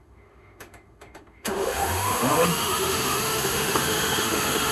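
A few faint clicks, then about a second and a half in a stand mixer's motor switches on abruptly and runs steadily, beating an egg into cheesecake batter in a stainless steel bowl.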